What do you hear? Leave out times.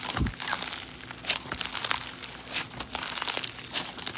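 Crunchy butter slushie slime full of tiny beads being squished, pressed and stretched by hand.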